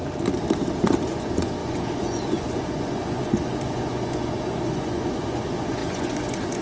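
A few short, irregular clicks and knocks from handling a fishing rod and spinning reel, clustered in the first half, over a steady background hiss.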